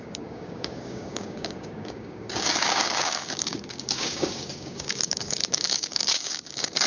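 Light clicks of cards being handled, then a foil trading-card pack wrapper crinkling loudly from about two seconds in and being torn open with repeated crinkles and rips.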